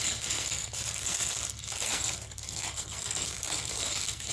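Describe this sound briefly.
Clear plastic protective film on a diamond painting canvas crinkling and crackling as the canvas is handled and moved.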